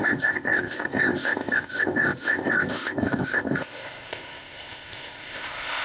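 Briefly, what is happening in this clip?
Coriander leaves being ground on a sil-batta, the stone roller worked back and forth over the flat grinding stone in quick, even grinding strokes.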